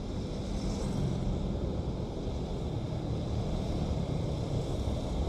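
Passing road traffic, motorcycles and cars, as a steady low rumble muffled by the camera's covered microphone. A coach bus draws near toward the end.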